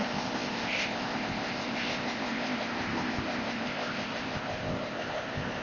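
Steady mechanical hum with a constant hiss from a running machine, with one faint short high sound about a second in.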